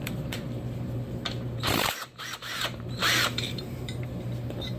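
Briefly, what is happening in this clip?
Cordless electric ratchet running bolts out of an engine's alternator tensioner bracket. Its motor whirs steadily in two long stretches.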